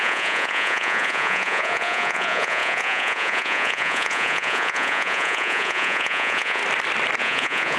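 Audience applauding steadily, with a short cheer from a single voice about two seconds in.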